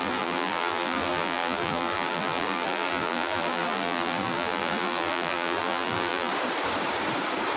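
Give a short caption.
Running water rushing in a steady, unbroken wash, like a stream or cascade.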